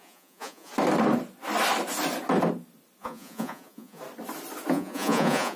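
Hard plastic power-tool carrying case being handled on a wooden workbench: a series of knocks and rattles as it is set down and its lid is opened, the loudest about a second in and again near the end.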